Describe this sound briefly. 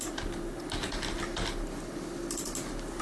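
Computer keyboard keys clicking: a few scattered key presses.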